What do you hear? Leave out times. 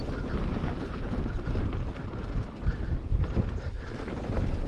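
Wind rushing over the helmet or chest camera's microphone on a fast mountain-bike descent, with tyres rolling over dirt and loose stones and the bike knocking and rattling over bumps.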